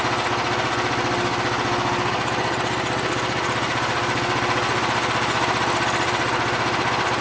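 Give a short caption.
Small gasoline engine of a portable band sawmill running steadily.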